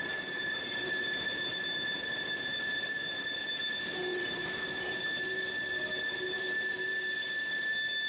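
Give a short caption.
Freight train of covered hopper cars rolling past, its steel wheels giving a steady high-pitched squeal against the rails over the rolling rumble of the cars.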